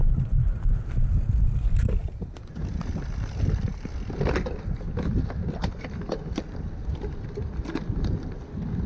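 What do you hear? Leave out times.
Wind buffeting a handlebar-mounted camera's microphone as a cyclocross bike rides a bumpy dirt trail.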